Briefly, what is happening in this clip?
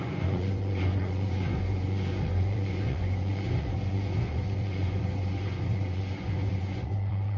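Indesit IWDD7143 washer-dryer tumble drying on cotton dry.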